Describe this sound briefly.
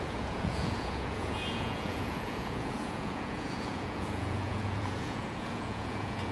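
Steady city road traffic: a continuous rush of passing cars and other vehicles.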